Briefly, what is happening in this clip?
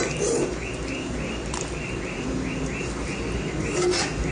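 Slotted spatula scraping and knocking against a cooking pot while mashing a thick, simmering tomato-and-chili sambal.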